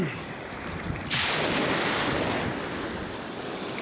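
A small wave breaking at the edge of the sea: a sudden hiss of surf a little over a second in that slowly fades as the water washes up the beach, after a brief low voice sound at the start.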